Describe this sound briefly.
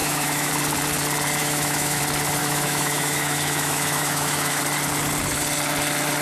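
RotorWay kit helicopter's piston engine and rotor running at flight power as it lifts off and climbs away: a loud, steady drone with a whine.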